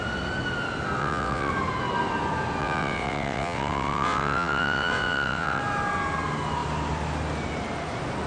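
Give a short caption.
Emergency vehicle siren wailing.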